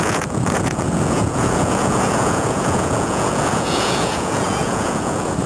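Wind rushing over the camera microphone of a skier going downhill, mixed with the steady hiss of skis sliding over groomed snow.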